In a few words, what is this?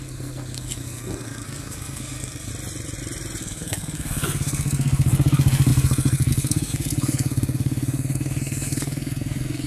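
motorcycle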